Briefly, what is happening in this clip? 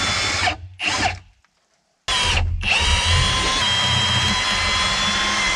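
A cordless drill runs steadily at full speed, boring bolt holes through rough-cut pine beams.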